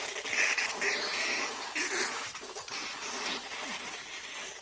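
Cola glugging and fizzing out of an upturned plastic soda bottle as it is chugged, a steady hiss with gulping surges. It stops near the end.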